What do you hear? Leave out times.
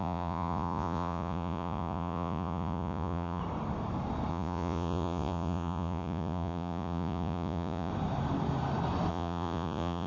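Road traffic on a city street: motor vehicles passing one after another in a continuous engine rumble that swells and fades with each pass.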